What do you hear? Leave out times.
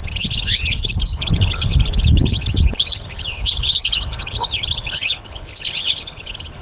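European goldfinch singing: a long, fast run of twittering, tinkling notes without a break.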